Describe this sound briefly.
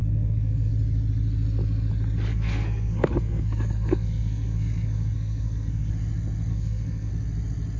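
Kubota L2900 tractor's three-cylinder diesel engine idling steadily.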